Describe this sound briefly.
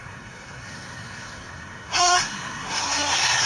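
Traxxas Revo 3.3 nitro RC monster truck's small two-stroke glow engine revving in repeated bursts, its high whine rising and falling as the throttle is opened and eased off.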